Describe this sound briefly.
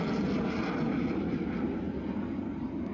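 RAF Eurofighter Typhoon's twin EJ200 jet engines passing low overhead.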